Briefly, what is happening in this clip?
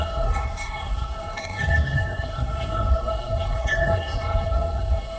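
Wind chimes ringing in a breeze.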